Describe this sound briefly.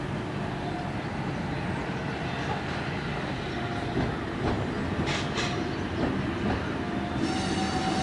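Train hauled by an ED76 electric locomotive rolling past on the rails.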